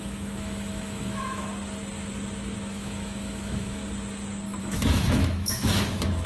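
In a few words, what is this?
cookie depositor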